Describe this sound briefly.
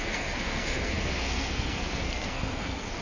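City street traffic: a steady wash of car engines and tyre noise from passing vehicles, with a low rumble throughout.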